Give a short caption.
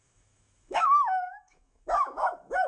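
A small fluffy dog barking in short groups of one to four loud barks with pauses between, picked up very close by a camera strapped to the dog's own back. Faint rustling from the dog moving fills one of the pauses.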